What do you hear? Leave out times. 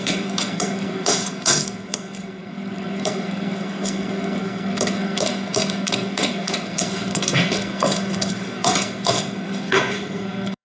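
Wire balloon whisk beating cake batter in a mixing bowl by hand, its wires clicking and tapping irregularly against the bowl's sides, with a wet stirring sound between the taps.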